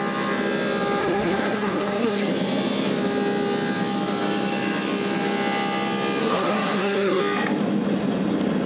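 Woodmaster 725 planer running with its helical cutterhead, taking a final light pass on a walnut slab: a steady machine whine of several held tones over a rushing noise. About seven seconds in, the higher whine drops away and the sound becomes duller.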